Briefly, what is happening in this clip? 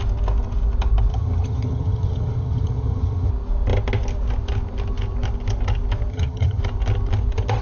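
Small screwdriver driving screws back into the plastic bottom case of a Dell Vostro 15 3568 laptop: runs of quick, light clicks, with a few sharper knocks spread through.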